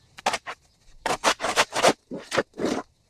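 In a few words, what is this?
shovel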